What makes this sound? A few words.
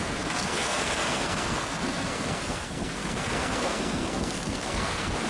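ocean waves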